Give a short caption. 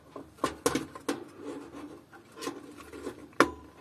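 Handling noise as plastic zip ties are threaded through a computer motherboard's cooler mounting holes: irregular clicks, taps and rustles of plastic against the circuit board.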